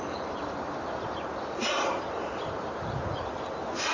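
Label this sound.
breathing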